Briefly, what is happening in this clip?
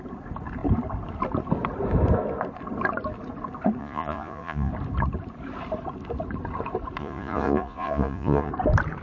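Muffled underwater sloshing and gurgling heard through a camera held under water, with frequent irregular knocks from the moving water and the camera being handled.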